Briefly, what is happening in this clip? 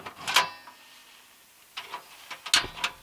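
Portable butane cassette stove's ignition knob being turned.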